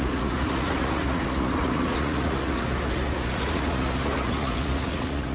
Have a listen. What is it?
Soundscapes > Nature
Catching the sunrise in Panormos Bay, Tinos, Greece. The morning bus can be heard leaving at the beginning. The seashore was about 15 meters from an Olympus LS-11 linear PCM recorder. Fishermen's boats can be heard returning to the bay from a faraway perspective. Some birds can be heard, along with gentle waves. This is a 16-bit stereo recording.